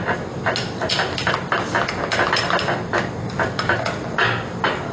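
A clear plastic stirrer clicking and scraping against a glass dish as glue slime with glitter is stirred, in quick irregular taps.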